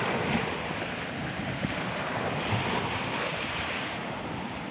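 Small sea waves breaking and washing up a pebble beach, with a steady hiss of surf. Wind buffets the microphone.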